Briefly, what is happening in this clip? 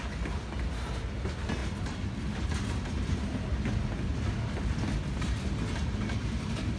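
Freight train cars rolling past over a grade crossing: a steady low rumble of wheels on rail, with frequent clicking and clacking as the wheels pass over the rail joints and crossing.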